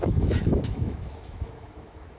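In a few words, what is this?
spoon and glass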